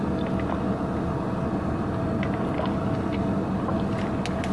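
Steady low hum of a car idling, heard from inside the cabin, with a few faint small clicks.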